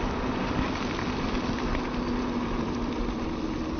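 Mountain bike rolling along a trail: steady tyre and wind noise with a constant low hum running through it.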